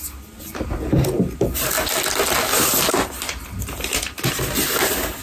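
Handling noise from a Sony ZV-E10 mirrorless camera being turned over in the hands: irregular clicks and taps with bursts of rustling, busiest in the first half.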